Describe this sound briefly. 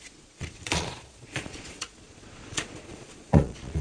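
Cat's claws scratching a sisal-rope scratching post.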